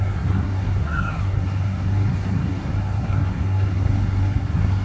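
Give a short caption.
Steady low background hum, with a few faint, short high chirps scattered through it.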